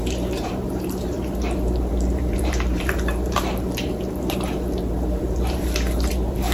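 A spoon stirring thick, creamy spinach dip in a glass bowl: faint wet squelches and small irregular clicks as it is folded through.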